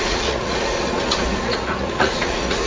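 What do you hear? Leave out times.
Platen letterpress running while sheets are hand-fed.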